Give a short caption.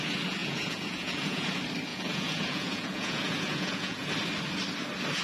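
An engine running steadily.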